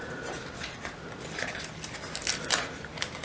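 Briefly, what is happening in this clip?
White card stock being handled and folded by hand: soft papery rustling with a run of crisp clicks and snaps.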